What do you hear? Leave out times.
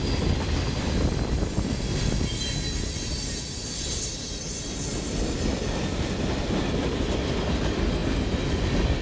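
Freight cars rolling past on jointed rail: a steady heavy rumble of steel wheels with clickety-clack over the rail joints.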